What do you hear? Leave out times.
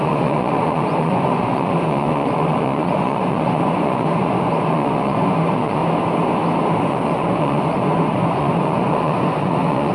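Steady machine hum with a low droning tone.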